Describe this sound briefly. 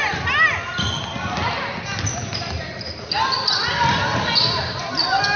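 Basketball game on a hardwood gym floor: the ball bouncing, with voices calling out in the large hall.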